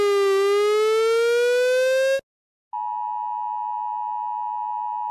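A South Korean emergency alert tone: a buzzy, siren-like tone that slides down and back up, then cuts off about two seconds in. After a short gap, a steady, quieter alert tone starts, given as the UK alarm and much like the US EAS attention signal.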